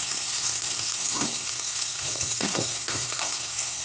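Chopped capsicum, green peas and onion sizzling in oil in a pan: a steady high hiss with a few scattered faint clicks.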